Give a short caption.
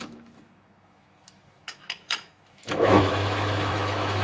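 A few light knocks and clicks of a metal pipe being handled.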